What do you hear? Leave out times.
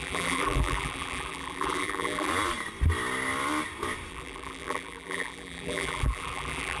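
1978 Husqvarna CR390 two-stroke single revving hard under race load, its pitch climbing through the gears and dropping off repeatedly as the throttle is opened and closed. Several sharp knocks break in as the bike hits the rough track.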